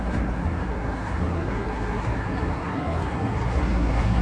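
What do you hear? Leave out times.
A car driving along the street.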